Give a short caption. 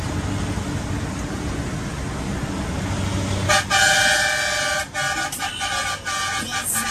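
Steady engine and road rumble inside a truck cab at highway speed.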